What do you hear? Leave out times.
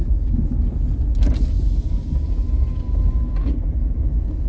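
Car engine and road rumble heard from inside the cabin as the car rolls slowly along, steady and low throughout.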